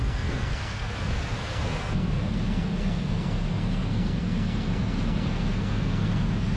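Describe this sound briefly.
Ship's engine droning steadily, with water rushing along the hull and wind buffeting the microphone.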